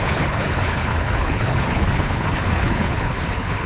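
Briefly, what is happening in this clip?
Predator 420cc 13 hp single-cylinder engine of a longtail mud motor running steadily, driving a jon boat.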